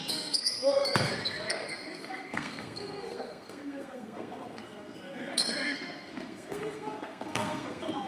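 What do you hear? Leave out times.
Basketball game on a gym's hardwood floor: the ball bouncing in repeated sharp thuds, with short high squeaks of sneakers, echoing in the large hall.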